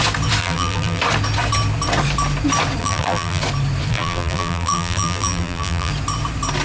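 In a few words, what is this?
knocking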